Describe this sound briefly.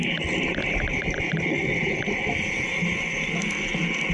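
Scuba diving heard underwater: regulator breathing.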